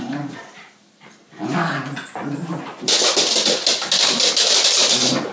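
A basset hound gives a few short calls, then makes a loud, rapid clatter from about three seconds in as it runs and scrabbles across the hardwood floor.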